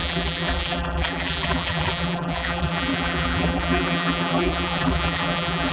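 Small metal hardware clicking and scraping as a stage-light omega bracket's nut, washers and quick-lock fasteners are tightened by hand and with pliers on a steel base plate. There is a run of sharp clicks in the first few seconds.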